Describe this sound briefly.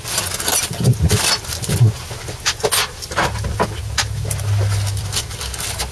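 Scattered light clicks and taps of small hardware being handled: screws picked up from the table and a cover plate laid on the back of the guitar body.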